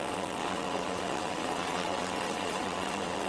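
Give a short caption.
Steady mechanical drone.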